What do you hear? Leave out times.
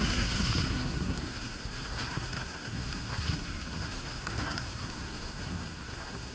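Dog sled gliding over snow on a frozen lake.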